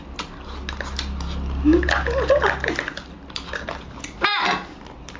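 People eating ice cream: small clicks and scrapes of spoons in ice cream cups, with a few brief voice sounds in the middle and a girl's short high squeal about four and a half seconds in.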